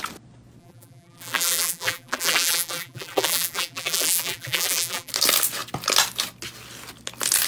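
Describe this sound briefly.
Slime with jelly cubes and beads being pressed, squeezed and pulled apart by hand, making a run of crunchy, crackling pops that change from clip to clip.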